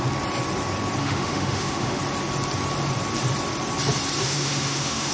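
Chopped onions and green chillies sizzling steadily in butter and oil on a hot tava while a wooden spatula stirs them, the frying cooking the onions soft; the sizzle grows a little brighter about four seconds in. A steady hum with a thin whine sits underneath.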